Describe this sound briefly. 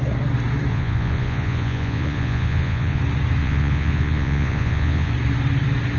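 Model trains running on a large layout.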